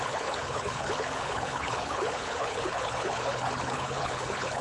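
Shallow creek running over rocks, a faint, steady babble of flowing water.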